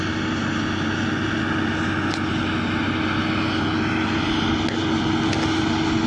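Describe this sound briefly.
John Deere 7530 tractor's engine running steadily under load as it pulls a cultivator through the soil.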